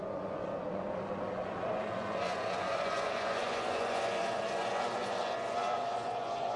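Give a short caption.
Racing outboard engines of several Formula 1 tunnel-hull powerboats running at full throttle together, many overlapping engine tones held steady.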